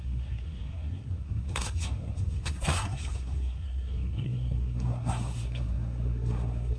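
Water splashing and dripping as a mesh net bag holding a caught tilapia is lifted and lowered back into shallow water, with splashes about two, three and five and a half seconds in, over a steady low rumble.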